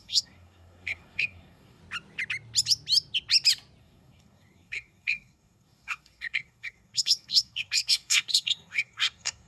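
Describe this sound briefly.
Long-tailed shrike (cendet) singing loudly in a fast run of sharp chattering and whistled notes.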